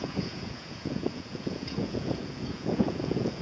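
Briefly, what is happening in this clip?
Wind buffeting the microphone in uneven gusts, with indistinct voices talking underneath.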